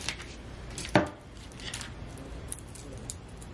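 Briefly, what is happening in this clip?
Smashed garlic cloves being peeled by hand: faint, scattered papery crackles and tears of the dry skins.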